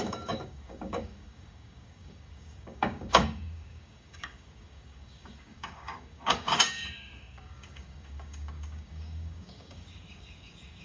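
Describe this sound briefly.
Table saw blade change: a steel 24-tooth rip blade, its flange washer and arbor nut clinking and clanking against the saw's cast-iron table and arbor as they are fitted.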